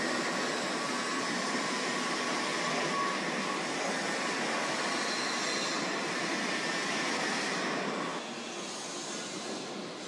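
Car assembly plant ambience: a steady mechanical hiss and hum of factory machinery, turning a little quieter about eight seconds in.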